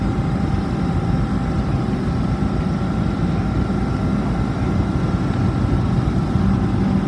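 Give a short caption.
LNER Class 800 Azuma train standing at the platform, giving off a steady hum and drone from its onboard equipment.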